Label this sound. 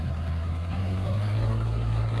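tractor engine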